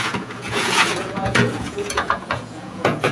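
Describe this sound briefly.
A stand mixer's clear plastic splash guard and wire whisk being handled and set down on a countertop.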